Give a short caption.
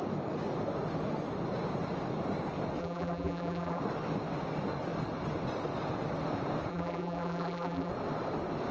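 Postojna Cave's open-carriage tourist train running through the cave: a steady noise of the wheels and cars on the rails, with no breaks.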